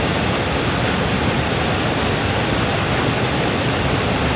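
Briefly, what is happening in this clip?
Thunderstorm rain falling steadily, an even hiss with no thunder claps.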